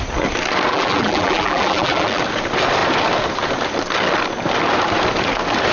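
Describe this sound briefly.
Large fan palm leaves rustling and crackling as they are handled and shifted, a dense, irregular stream of crisp crackles.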